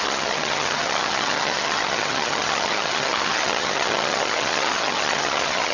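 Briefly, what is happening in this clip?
Whitewater rapids of the Brenta river slalom course rushing steadily.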